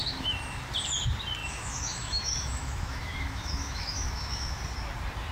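Small songbirds chirping and calling, several short overlapping notes, over a low rumble, with a single thump about a second in.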